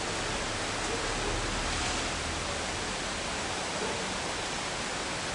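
Steady, even hiss of background noise.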